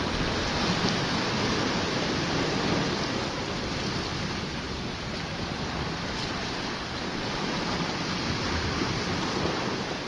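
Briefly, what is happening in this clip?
Sea washing against a rocky shore, a steady rushing noise, with wind buffeting the microphone.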